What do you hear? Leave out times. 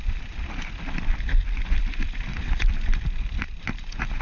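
Mountain bike rolling down a dirt forest trail: wind buffeting the microphone with a steady low rumble, tyres on dirt, and frequent sharp clicks and rattles from the bike over roots and bumps.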